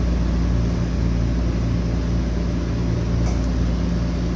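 Steady low electrical hum with an even hiss over it, unchanging throughout.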